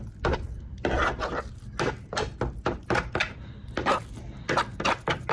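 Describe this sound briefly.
A knife chopping down through a meatloaf mix of ground beef, pork and veal, dividing it into portions, with many quick, sharp knocks as the blade meets the bottom of the bowl.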